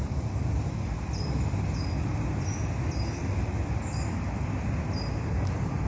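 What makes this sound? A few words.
crow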